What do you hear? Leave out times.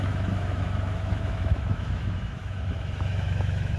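LS MT235 compact tractor's diesel engine running steadily under load as it pushes snow with a log plow on its loader.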